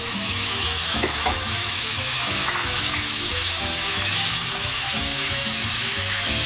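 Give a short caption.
Chopped onions sizzling in hot oil in a stainless steel pan, stirred and scraped with a wooden spatula.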